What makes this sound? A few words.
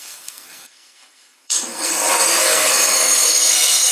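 band saw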